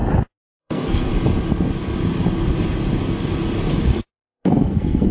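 Wind rushing over the microphone and a motorbike engine running steadily while riding. The sound cuts out to dead silence twice, briefly, where the footage is spliced.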